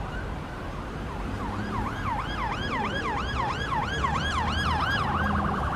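Emergency-vehicle siren in a fast yelp, its pitch swooping up and down about three times a second, fading in and growing louder over a low traffic rumble.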